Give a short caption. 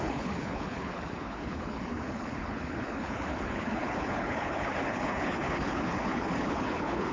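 Small waves breaking and washing up a round-pebble (mongdol) beach.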